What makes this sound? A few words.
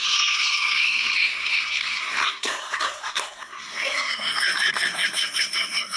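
laughter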